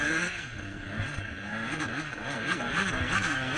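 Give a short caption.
Motocross bike engine ridden hard on a dirt track, its revs rising and falling over and over as the throttle is opened and shut.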